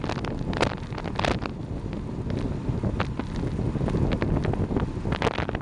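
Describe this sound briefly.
Wind rushing over the microphone of a camera on a road bike descending at speed: a loud, continuous noise with frequent irregular buffeting thumps.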